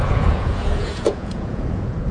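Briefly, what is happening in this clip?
Red plastic liner being peeled off 3M double-sided tape on a car's trunk lid.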